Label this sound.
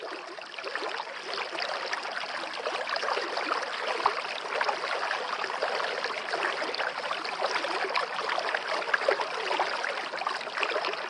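stream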